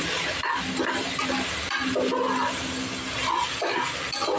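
Diced vegetables sizzling in oil in a pressure cooker, stirred and turned with a metal ladle that scrapes against the pot.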